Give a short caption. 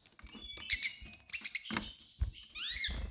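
Brown-chested jungle flycatcher singing in quick, varied phrases of high sliding notes, with short pauses between phrases, and a few soft thumps.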